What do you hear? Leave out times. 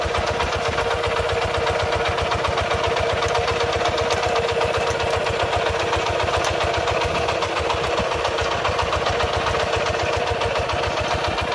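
Kubota RT140 walking tractor's single-cylinder diesel engine running steadily with a fast, even chug as it pulls its trailer cart.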